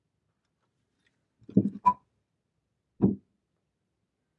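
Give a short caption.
Wooden furniture parts knocking on a workbench as a stained wooden leg is handled and set down.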